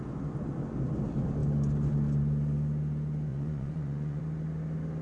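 Car engine and road noise heard from inside the cabin. About a second in, a steady low engine hum comes up, loudest about one and a half seconds in, then slowly eases off.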